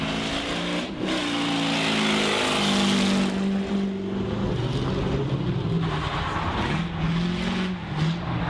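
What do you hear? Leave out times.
Drift car engine revving hard, its pitch rising and falling again and again as the throttle is worked, over the screech of tyres sliding.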